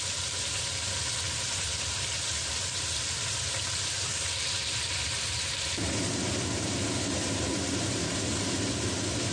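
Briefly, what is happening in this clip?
Diced chicken sizzling as it fries in a stainless steel pan.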